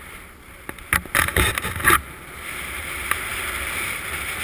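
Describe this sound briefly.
Skis sliding through deep powder snow in a steady hiss that swells and fades as the skier moves.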